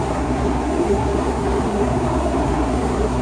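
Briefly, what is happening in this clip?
Steady machine hum with a constant low tone.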